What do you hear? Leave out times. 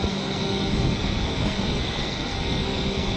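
A stationary W7 series Shinkansen train's onboard equipment running with a steady whirring hum and a constant low tone.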